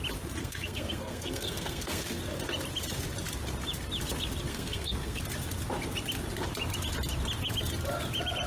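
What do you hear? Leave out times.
Ducklings peeping faintly in many short, high chirps while pecking grain from a metal bowl, with scattered sharp taps.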